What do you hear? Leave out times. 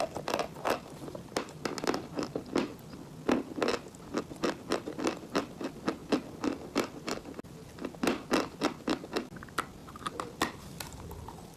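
Close-up chewing and crunching of chalk in the mouth.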